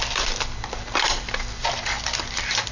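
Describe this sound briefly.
A cardboard trading-card box being handled and opened.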